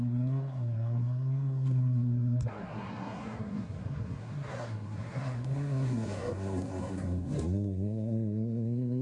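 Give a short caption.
Rally cars driven hard on a gravel stage, one after another, each engine revving up and dropping back through gear changes, with the hiss of tyres sliding on loose gravel.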